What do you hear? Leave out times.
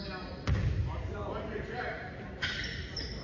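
Basketball bouncing on a gym's wooden floor, the thuds echoing in a large hall, with players and onlookers calling out.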